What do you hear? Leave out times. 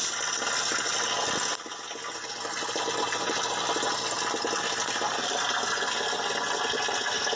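Water running and splashing steadily in an aquaponic system, a stream pouring and falling into the water.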